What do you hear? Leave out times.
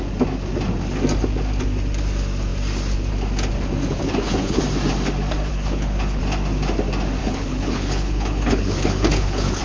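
Mini excavator's diesel engine running steadily as the machine drives on its tracks up aluminium loading ramps onto a truck bed. Knocks and clanks of the tracks on the ramps are scattered through it.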